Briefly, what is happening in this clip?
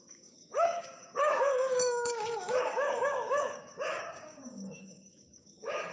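Dog barking in bouts of quick repeated barks, with short pauses between bouts. A steady high-pitched chirring runs underneath.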